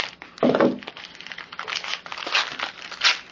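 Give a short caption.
Foil wrapper of a Topps baseball card pack being torn open and crinkled by hand.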